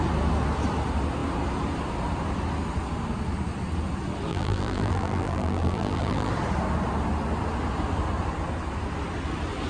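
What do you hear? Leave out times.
Autec 260 automatic car wash running: a steady low machine hum under a continuous hiss of water spray.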